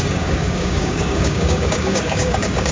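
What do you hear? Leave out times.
A steady low rumble like an idling engine, with scattered light clicks over it.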